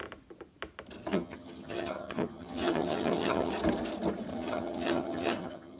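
Pfaff Quilt Expression 4.2 electric sewing machine topstitching a faux-leather strap with a long straight stitch. A few light clicks come first, then the machine runs steadily from about a second in and stops just before the end.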